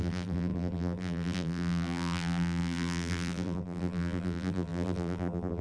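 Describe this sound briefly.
A Scion tC's engine idling close by with a steady low hum, mixed with wind buffeting the microphone.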